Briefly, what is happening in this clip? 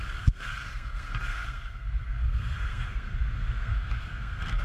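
Outboard motor running steadily as an inflatable boat speeds over choppy water, with wind buffeting the microphone and spray off the hull.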